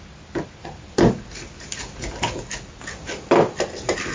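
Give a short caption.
Scattered small clicks, taps and scrapes of a screwdriver working the screw terminals of solid-state relays, with the relays being handled.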